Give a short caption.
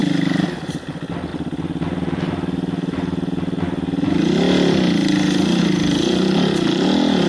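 Honda enduro dirt bike engine running under changing throttle, its pitch rising and falling in several revs.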